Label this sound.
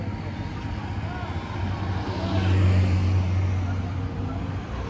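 motor vehicle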